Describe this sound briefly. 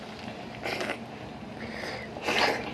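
Close-up mouth sounds of chewing balut, boiled fertilized duck egg.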